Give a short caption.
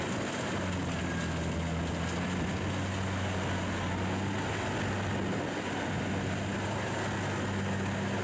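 Kubota DC70 Plus combine harvester's diesel engine running steadily under load while the machine cuts and threshes lodged rice: a constant engine drone over a dense rush of machinery noise.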